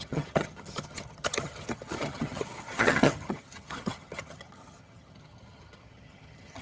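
Hands handling packaging, plastic wrap and cardboard, rustling and clicking, with a louder rustle about three seconds in. The last few seconds are quieter.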